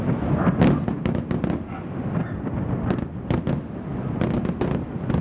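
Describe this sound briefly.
Fireworks going off in a rapid barrage.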